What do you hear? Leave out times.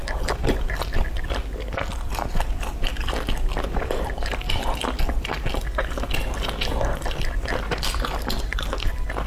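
Close-miked biting and chewing of baked pastries, a steady run of small crumbly crackles and clicks from the mouth.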